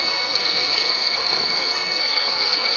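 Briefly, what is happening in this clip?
Water trickling and dripping as a wet gill net is hauled up out of the water by hand.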